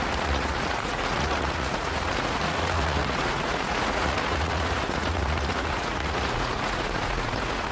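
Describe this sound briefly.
Steady rain falling on wet, puddled paving tiles.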